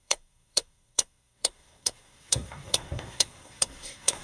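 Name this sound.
clock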